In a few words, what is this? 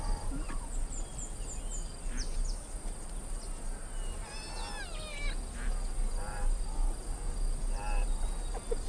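hyena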